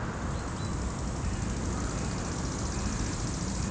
Période de sécheresse l'herbe rase est comme du foin il reste quelques criquets, les bruits de la vallée en arrière plan, le clocher de Chindrieux sonne 18h passage d'un avion de tourisme.
France métropolitaine, France, 21 August